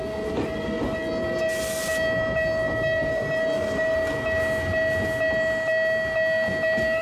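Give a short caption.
Level-crossing alarm bell ringing at one steady pitch while an electric train runs past.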